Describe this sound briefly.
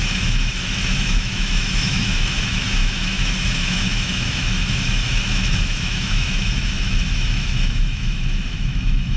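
Peugeot 106 driving at a steady pace, heard from a camera fixed to the outside of the car: a steady rumble of wind on the microphone over the engine and tyre noise.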